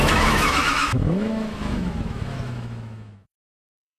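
Koenigsegg CCXR Edition's supercharged V8 revved once, its pitch rising and falling, then idling with a low steady note. It cuts off suddenly about half a second before the end.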